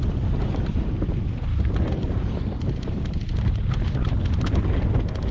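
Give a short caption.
Wind noise on the microphone of a mountain bike rolling down a gravel road, a steady low rumble, with scattered small clicks and rattles from the tyres and bike over loose stones.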